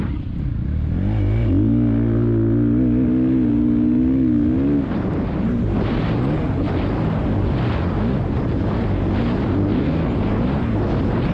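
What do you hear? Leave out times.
Dirt bike engine running hard, its revs rising and falling.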